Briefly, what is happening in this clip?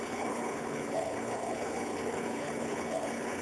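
Engine running steadily at idle, a continuous mechanical drone.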